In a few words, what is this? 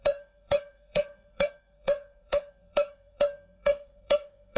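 drumsticks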